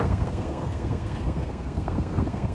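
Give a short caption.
Outdoor rumble of wind on a phone microphone while walking, with faint voices in the background.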